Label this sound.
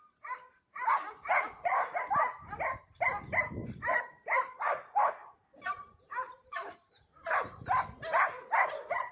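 dog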